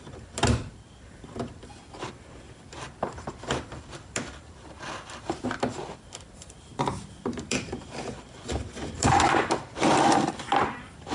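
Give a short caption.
A 2010 Camaro SS's plastic front lower lip spoiler being worked free from underneath the car: scattered small clicks and knocks.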